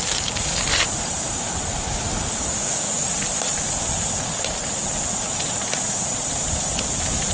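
A soup-mix envelope rustling as it is shaken out over a small backpacking pot, then a metal spoon stirring soup and rice in the pot, with two sharp clinks of the spoon on the pot about three and a half and four and a half seconds in. A steady high hiss runs underneath.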